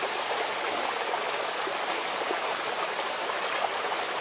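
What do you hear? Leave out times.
Steady rush of running water from a garden fountain and water channel, splashing without a break.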